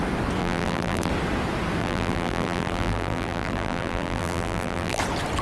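Small creek's water running steadily over its bed, with a few short, sharp sounds near the end.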